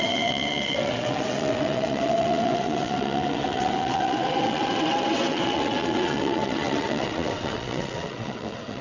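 JR West 227 series electric train pulling away from the platform, its traction motors whining in a steadily rising pitch as it accelerates over rumbling wheel and rail noise. A steady high tone stops about a second in, and the sound fades over the last couple of seconds as the train leaves.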